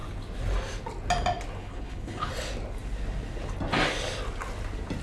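Light clinks and scrapes of a spoon against ceramic plates and bowls, a few brief strikes with one short ring about a second in.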